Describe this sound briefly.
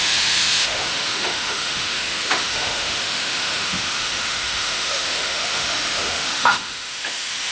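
Steam locomotive venting steam with a loud, steady hiss.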